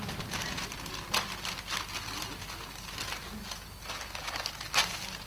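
Gift-wrapping paper rustling and crinkling as presents are handled and opened, with sharper crackles about a second in and near the end.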